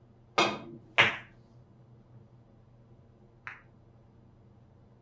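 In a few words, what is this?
billiard balls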